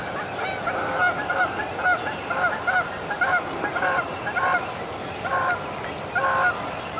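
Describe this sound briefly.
A flock of geese honking, many calls overlapping in a steady chorus.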